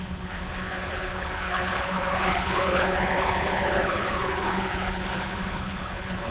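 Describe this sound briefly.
Small quadcopter's electric motors and propellers buzzing steadily.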